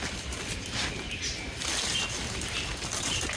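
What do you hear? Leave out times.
Red plastic tape being pulled, stretched and wrapped tight around an air layer on a tree branch: short scattered crinkling rasps.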